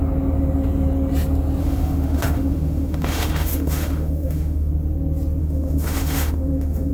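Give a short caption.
A 2019 Ram ProMaster van's 3.6-litre V6 idling, a steady hum heard from inside the cab, carrying an unexplained under-hood noise that throws no check-engine codes.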